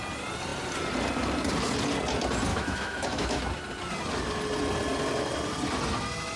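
McNeilus ZR automated side-loader arm on a CNG Peterbilt 520 garbage truck lifting, dumping and lowering a wheeled cart. The engine and hydraulic whine rise and fall in pitch, with a burst of clattering and a few knocks in the middle as the trash drops into the hopper and the cart shakes.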